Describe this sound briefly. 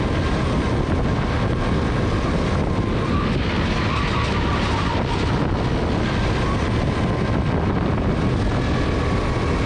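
Go-kart engine running hard on track, heard from the kart itself; its note falls and rises with the throttle through the corners.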